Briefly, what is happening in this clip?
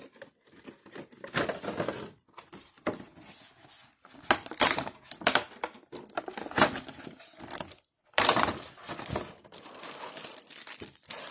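Thin clear plastic packaging, a blister tray and a plastic bag around a figure, crinkling and crackling in irregular bursts as hands work the figure out of it, with sharper tearing-like rustles.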